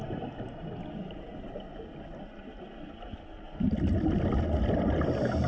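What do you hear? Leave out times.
A scuba diver breathing through a regulator underwater.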